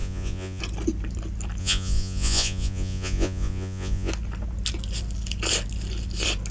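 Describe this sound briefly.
Close-up mukbang eating of a crispy fried chicken drumstick: bites and chewing, with irregular crunches of the fried coating. A steady low hum runs underneath.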